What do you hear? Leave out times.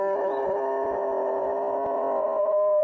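Dog howling: a sudden loud onset with several pitches sounding together.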